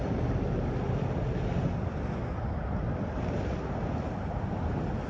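Steady rush of water pouring from a dam spillway outlet and churning the pool, with wind buffeting the microphone.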